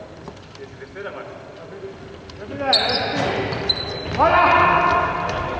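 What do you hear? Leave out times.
A basketball bouncing on a hardwood court amid players' shouts and calls, in a large, mostly empty arena.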